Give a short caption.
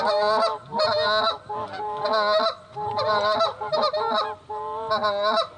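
Canada goose honks and clucks, many in quick succession.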